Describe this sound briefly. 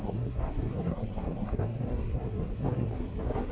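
Wind buffeting the microphone of a camera on a moving motorcycle: a loud, steady rumbling noise, heaviest in the low end.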